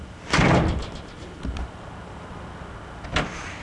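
A wooden front door: a loud bang with a brief rattle about half a second in, then a single sharp latch click near the end.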